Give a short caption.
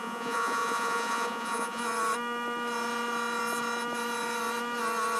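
Bench grinder running a wire wheel with a steady hum, with the metal parts of a Stanley 220 block plane pressed against the bristles to scrub them clean. A rasping scratch swells and wavers each time a part is pushed into the wheel.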